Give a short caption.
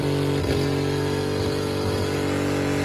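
Chevrolet Equinox V6 engine held at high revs with the throttle wide open while it overheats, spraying coolant and steam, as it is deliberately run to destruction.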